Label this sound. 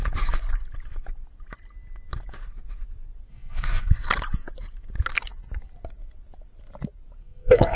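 fish splashing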